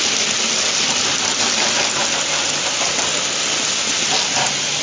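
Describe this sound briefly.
HO scale model freight train rolling past on its track: a steady high hiss of wheels on rails.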